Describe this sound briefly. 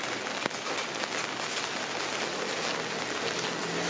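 Steady rain falling, a dense hiss with sharper drops ticking now and then.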